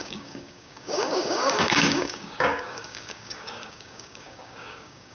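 Net float being pushed along a bungee cord by hand: faint rubbing and scraping, loudest about one and a half seconds in with one sharp click, then a few light handling clicks.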